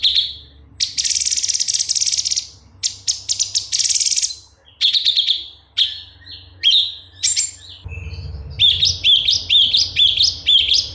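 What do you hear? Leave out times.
Cucak cungkok (a leafbird) singing a varied run of sharp chirps and whistled phrases, some falling.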